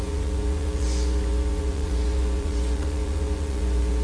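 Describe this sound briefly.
Steady low electrical mains hum with a few faint steady tones above it.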